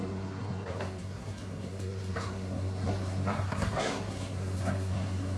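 Sticks, vines and undergrowth crackling and snapping in several sharp strokes as brush is pulled apart and cleared by hand, over a steady low hum.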